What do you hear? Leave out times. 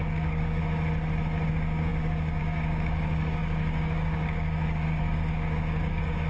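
Kolb ultralight aircraft's engine droning steadily in cruise flight, over a constant rush of airflow noise.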